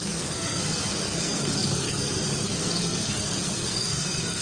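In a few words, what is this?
cricket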